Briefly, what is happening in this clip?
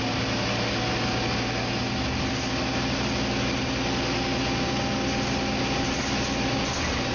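Scania N230UD double-decker bus running along the road, heard from inside the passenger saloon: a steady diesel engine drone with road noise. Its tone rises slowly.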